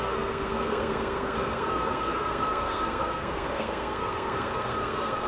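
Tobu 10000 series electric train motor car running between stations, heard from inside the car above its main controller: a steady rumble of wheels on rail with a steady high whine, and the car's air conditioning running.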